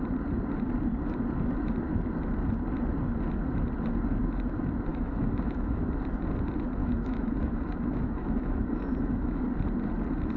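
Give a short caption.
Steady wind rush and road noise on a bike-mounted camera's microphone, with a road bicycle riding at about 45 km/h. The sound holds an even level, heaviest in the low rumble.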